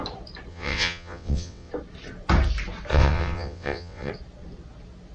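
Scattered light clicks and knocks of handling as the power cord is fed under the wooden drum carder and connected to its motor, with two heavier thumps about two and two and a half seconds in.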